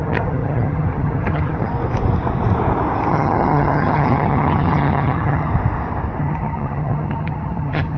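Electric-converted Ofna Ultra LX 1/8-scale buggy with a 2250 kV brushless motor running over gravel. Its sound swells to a peak about three and a half to four and a half seconds in, then falls away, with wind on the microphone.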